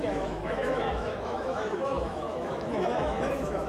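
Indistinct chatter of many people talking over one another in a large hall, no single voice standing out.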